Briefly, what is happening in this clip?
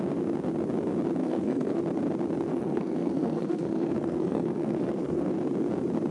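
Steady low drone inside the cabin of a Boeing 737-400 while it taxis, its CFM56-3 jet engines at idle taxi thrust, heard from a seat by the wing.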